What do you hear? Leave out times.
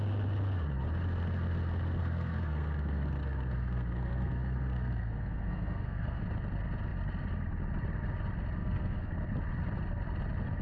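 Quarter midget race cars running their single-cylinder Briggs & Stratton Animal engines in a race, a loud continuous engine drone.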